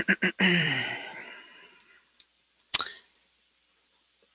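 A man sighs, a breathy exhale of about a second and a half with his voice falling in pitch, right after a few quick clicks. A single short click follows about three seconds in.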